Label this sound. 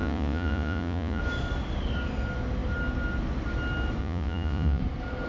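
truck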